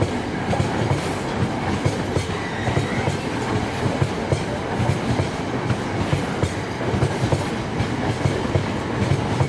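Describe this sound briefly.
Container freight wagons rolling past at speed, their wheels clattering rhythmically over the rails.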